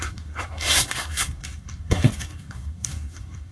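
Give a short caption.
Plastic packaging wrap being torn open and crinkled, with a cardboard box being handled, in irregular bursts with pauses.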